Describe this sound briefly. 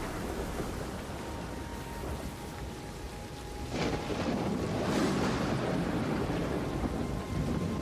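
Tornado storm.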